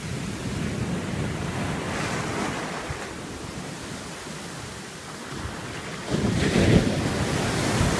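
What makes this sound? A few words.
ocean waves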